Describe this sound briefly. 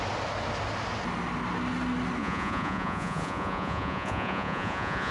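Steady background noise of road traffic.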